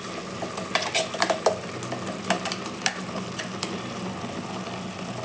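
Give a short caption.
Mutton and onions sizzling in an aluminium pressure cooker, with a run of sharp metallic clinks and scrapes as ground masala paste is scraped out of a metal container into the pot.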